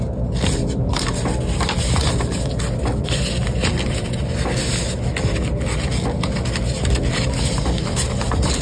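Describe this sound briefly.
Paper banknotes rustling and being shuffled by hand as cash is stuffed into a budget envelope, with scattered small crinkles and clicks over a steady low hum.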